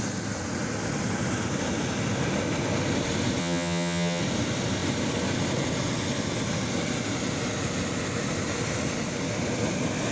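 Hot air balloon's propane burner firing in one long continuous burn, a steady loud rushing blast.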